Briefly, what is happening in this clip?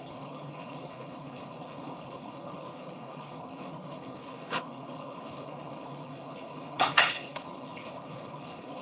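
A steady background hum.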